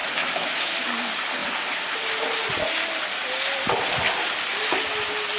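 Water running in a coffee-washing channel, a steady wet hiss, with faint voices of people talking in the background and a few small knocks.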